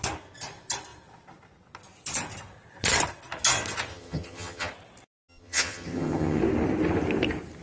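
Wire dog crate door rattling and clanking as its latch is worked open: a run of sharp metallic clicks and clanks, the loudest about three seconds in. Near the end comes a steadier rustling noise lasting about a second and a half.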